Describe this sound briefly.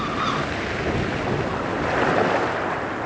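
Sea surf.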